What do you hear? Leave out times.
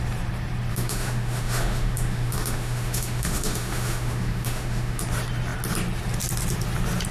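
Computer keyboard typing and mouse clicks.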